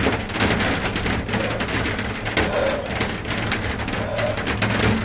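Bare feet landing again and again on an exercise mat during a set of jumping lunges, with a couple of short soft hums in between.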